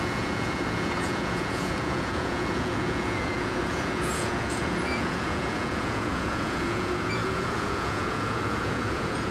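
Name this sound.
train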